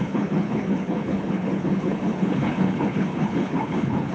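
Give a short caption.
Steam locomotive working a train, giving a dense, steady noise of exhaust and running gear.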